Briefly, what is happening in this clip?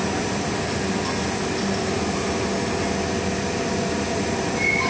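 Blown-film extrusion line for LDPE shrink film running: the steady hum and whir of its motors and air-ring blower, with several steady whining tones.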